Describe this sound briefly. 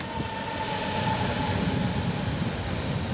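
Jet airliner's engines at takeoff power during its takeoff roll.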